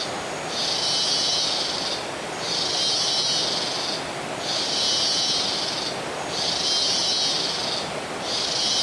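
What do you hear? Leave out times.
Rainforest background with a steady rushing hiss.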